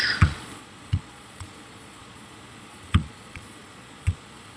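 Four faint, widely spaced computer mouse clicks over near-silent room tone.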